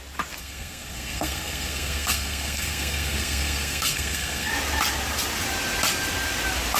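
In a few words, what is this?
chopping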